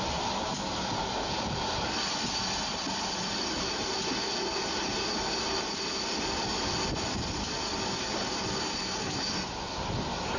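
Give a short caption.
Steam-hauled train behind GWR small Prairie tank engine 5521 rolling slowly along the line, heard from an open carriage window: a steady rumble and rattle of wheels on the rails.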